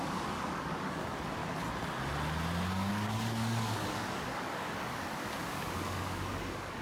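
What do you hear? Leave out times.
Road traffic at a city intersection.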